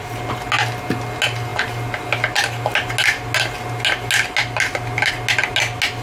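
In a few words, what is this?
dishes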